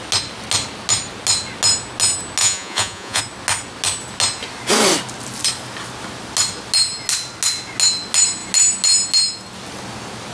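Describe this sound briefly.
Hand hammer forging a red-hot steel knife blank on an anvil.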